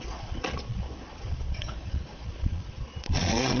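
Bundles of fire-stripped copper wire being handled in a cardboard box: light scraping and rustling, with one sharp click about half a second in. A man starts speaking near the end.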